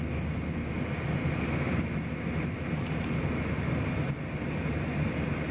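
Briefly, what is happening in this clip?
Car engine and road noise heard from inside the cabin while driving.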